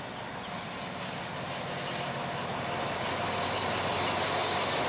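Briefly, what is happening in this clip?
Diesel locomotive engine running as the locomotive moves past close by on the station track.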